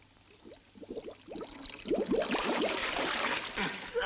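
Air bubbling up through bathwater from a person submerged in a foam bath, gurgling sparsely at first and growing busier and louder about two seconds in.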